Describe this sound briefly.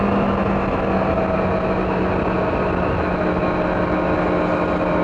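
Motorcycle engine climbing steadily in revs.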